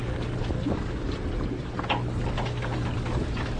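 Sportfishing boat's engine running with a steady low drone, with wind on the microphone and scattered small clicks.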